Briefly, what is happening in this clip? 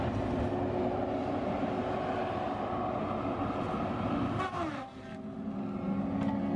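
Tigercat LX830D tracked feller buncher running hard, its engine and hydraulics giving a steady drone with several whining tones.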